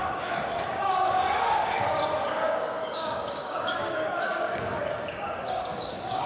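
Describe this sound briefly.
Basketball arena during live play: a crowd chanting together, with a basketball bouncing on the hardwood court.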